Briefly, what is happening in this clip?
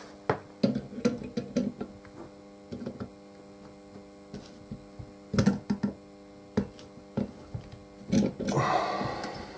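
Steady electrical mains hum, with scattered small clicks and taps as pliers and a soldering iron work a resistor on a circuit board held in a clamp.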